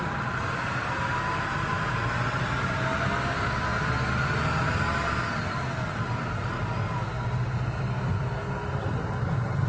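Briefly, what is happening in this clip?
Engine and road noise heard from inside a vehicle's cabin while driving in city traffic: a steady low hum with a faint wavering whine above it.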